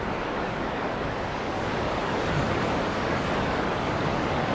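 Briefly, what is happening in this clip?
Ocean surf.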